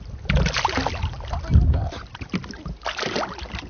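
Wind buffeting the microphone in gusts, strongest about half a second in and just under two seconds in, over the sound of water moving against the side of a small boat.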